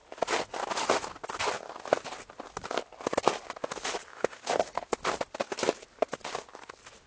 Walking in snow.
field-recording, footsteps, snow